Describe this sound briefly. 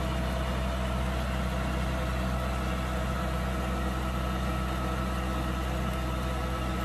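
Kubota DC-105X combine harvester's diesel engine running steadily at a constant speed.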